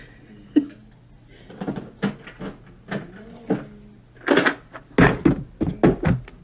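Plastic embroidery-floss storage boxes and bobbins being handled and put away: a run of small clicks and knocks, with a cluster of louder knocks about four and a half to six seconds in.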